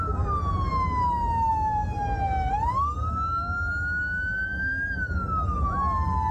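Wail siren of a fire department utility vehicle sounding as it moves slowly through a crowd. Its pitch falls for about three seconds, climbs for about two, then falls again.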